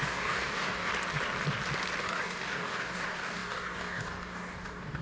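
Audience applauding, the clapping tapering off toward the end.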